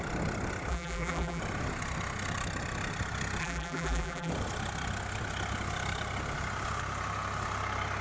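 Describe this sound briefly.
Swaraj 744 FE tractor's three-cylinder diesel engine running under load as it drives its rotavator through flooded paddy mud.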